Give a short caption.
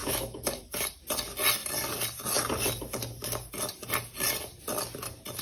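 Steel spoon scraping and stirring dry semolina around a metal kadai, a steady run of irregular rasping strokes as the semolina is dry-roasted on low flame.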